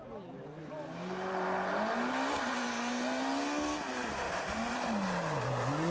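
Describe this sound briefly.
Super 2000 rally cars, naturally aspirated two-litre four-cylinders, passing one after another at full stage pace. Each engine note climbs high and drops back again and again as the car brakes, shifts and accelerates through the corners.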